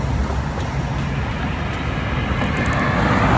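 Road traffic noise: a steady rumble of passing vehicles, swelling a little toward the end.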